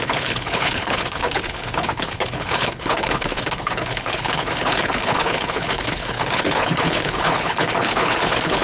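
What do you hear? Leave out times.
Mild rain falling on a 2001 Pontiac Grand Prix, heard from inside the car: a steady wash of many small, sharp drop impacts on the car's body.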